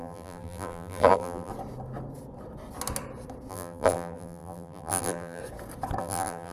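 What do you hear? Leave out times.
Combination wrench clicking and scraping on the nut of a transfer tank's hold-down bolt as it is tightened: irregular metal clicks and knocks.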